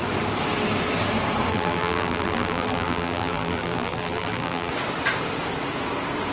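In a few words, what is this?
furnace blower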